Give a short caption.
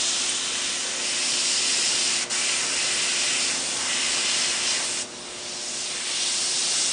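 Iwata gravity-feed airbrush hissing steadily as it sprays paint.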